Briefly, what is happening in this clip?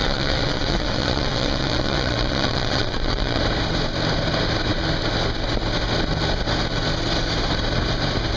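Suzuki V-Strom motorcycle engine running at a steady road speed, under a constant hiss of wind and road noise.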